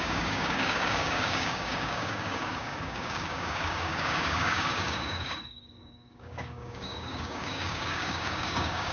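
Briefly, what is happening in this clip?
American Flyer toy train locomotive running around the track pulling a load of cars: a steady electric-motor whir with wheels rattling on the rails.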